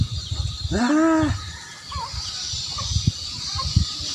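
A single short animal cry about a second in, rising and falling in pitch, over a steady high buzz.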